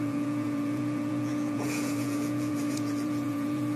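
A steady, even hum holding several fixed pitches, with a faint brief rustle about two seconds in.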